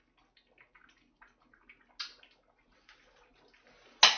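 Braised mackerel and radish simmering in a pot on a gas burner, with soft bubbling pops and light ticks. A brief louder scrape comes about two seconds in, and a short clatter near the end.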